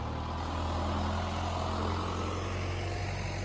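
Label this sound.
tractor engine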